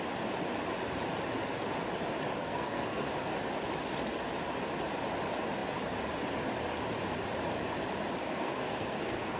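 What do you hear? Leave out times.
Shallow rocky river running steadily over stones, an even, unbroken water noise.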